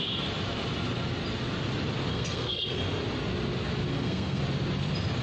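Steady low rumble of outdoor background noise, with a brief sharp click and a short high tone about two and a half seconds in.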